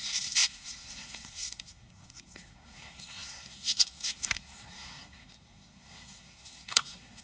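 Firecrackers and their wrapping being handled at close range, heard as irregular crackling, rustling and tearing sounds with a few sharper clicks, while a bundle of firecrackers is put together.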